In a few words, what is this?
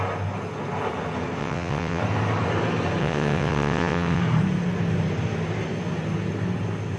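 welding torch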